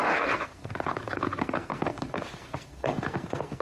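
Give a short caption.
Fingernails scratching and tapping on a cardboard box.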